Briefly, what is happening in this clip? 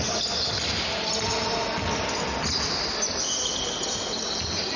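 Basketball game in a gym: a ball bouncing, many short high squeaks of sneakers on the court, and players' voices calling out.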